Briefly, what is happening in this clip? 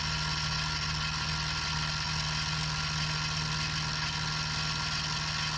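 Benchtop milling machine running, its 1/4-inch end mill cutting a slot in a knife-handle block for the tang.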